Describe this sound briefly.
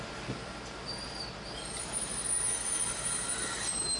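A dog whining in thin, high-pitched whimpers.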